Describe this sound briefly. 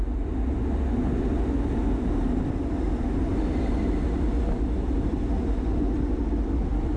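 Steady wind rush on a camera microphone riding along on a road bike at race speed, with an even tyre hum underneath.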